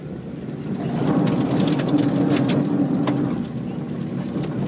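Car engine revving hard, heard from inside the cabin while the car slides across grass. The noise swells about a second in and eases off near the end, with scattered sharp clicks in between.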